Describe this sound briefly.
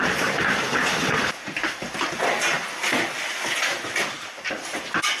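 Many boots hurrying along a hard corridor floor, a fast run of footfalls and rustle.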